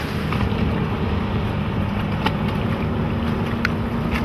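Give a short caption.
Boat running at speed, its Suzuki 225 hp four-stroke outboard humming under a steady rush of wind on the microphone and water along the hull.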